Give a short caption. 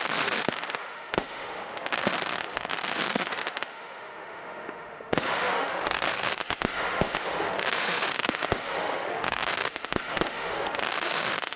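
Weco Fata Morgana consumer firework battery firing shot after shot in quick succession, each bursting into crackling stars, with a dense hiss of crackle.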